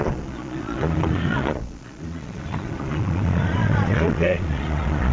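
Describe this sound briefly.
A van door pulled shut.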